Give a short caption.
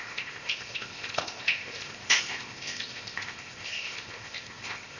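Vegetable fritters frying in hot oil in an aluminium wok: a steady sizzle full of small crackles and pops. A few sharper clicks and scrapes come from a metal spatula against the wok as the fritters are turned.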